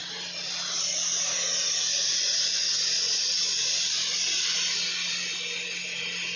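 CNC plasma cutting torch cutting a steel sheet, a strong steady hiss of the cutting arc and gas that swells in about half a second in. Under it runs a steady low electrical hum from the machine.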